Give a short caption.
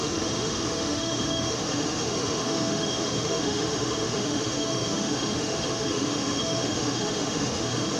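Metal lathe running at 1360 RPM: a steady mechanical whir with thin, constant high whines from the spindle drive, as a razor-blade tool parts off a spinning polyurethane bushing.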